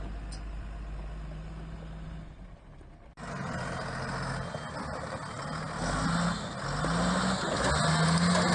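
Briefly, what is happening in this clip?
Tata 715 TC 4x4 truck's Cummins diesel engine running at low revs.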